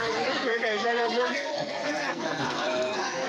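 Many children's voices talking and calling out at once, an excited babble.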